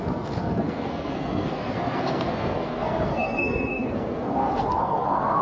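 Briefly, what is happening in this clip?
Steady rush of wind and vehicle noise in a blowing-snow whiteout, with a heavy truck passing close by.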